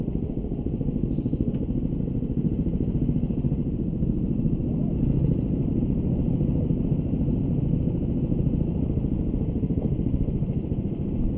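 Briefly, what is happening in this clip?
Go-kart running flat out on an indoor track, heard from onboard.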